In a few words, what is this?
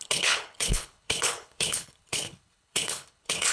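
BB gun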